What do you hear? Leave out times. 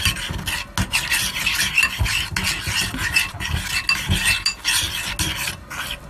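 Metal spoon stirring a thick, sticky mix of glue and laundry detergent as it turns into slime in a bowl: irregular scraping and stirring with frequent short clicks of the spoon against the bowl.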